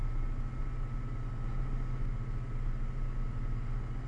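Diesel engine of a heavily loaded rock truck (haul truck) running steadily, heard from inside the cab as an even low drone with a faint steady whine over it.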